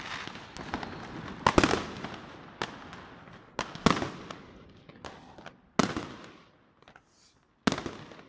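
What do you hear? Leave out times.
New Year's Eve fireworks and firecrackers going off.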